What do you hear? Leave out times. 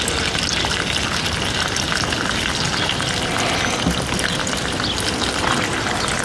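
Water running from a garden hose and pouring into standing water in an irrigation furrow.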